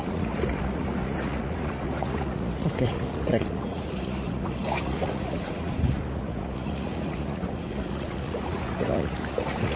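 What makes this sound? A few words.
boat engine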